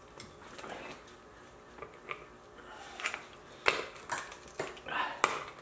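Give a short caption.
Hand grease gun being pumped, its lever and coupler giving irregular metallic clicks and clacks.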